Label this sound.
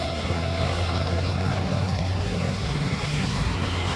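car engine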